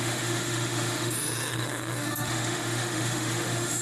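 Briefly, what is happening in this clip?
Benchtop drill press running with a steady motor hum while the bit bores a hole in a wooden block.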